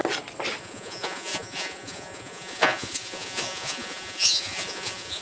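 A large knife cutting through a trevally fillet and striking a wooden chopping block: a handful of irregular knocks as the blade hits the wood.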